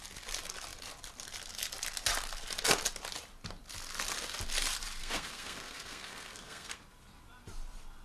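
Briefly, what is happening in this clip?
Foil trading-card pack wrappers being torn open and crumpled by hand: a continuous crinkling broken by several sharper crackles.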